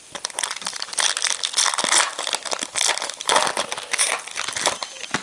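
Foil wrapper of a 2011 Bowman Draft baseball card pack crinkling and tearing as it is opened by hand, a run of irregular crackles with the loudest two about two and three and a half seconds in.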